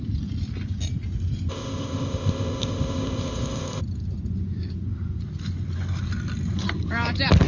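Low, steady wind rumble buffeting a device's microphone, then a single loud knock near the end as the filming device is grabbed and picked up.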